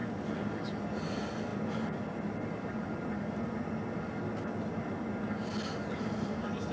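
Steady hum of an idling vehicle, with faint voices now and then.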